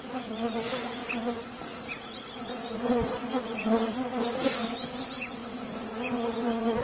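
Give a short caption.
Flying insects buzzing steadily close by, a wavering drone that never stops, with a few scattered faint clicks.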